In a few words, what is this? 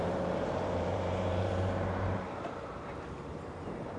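engine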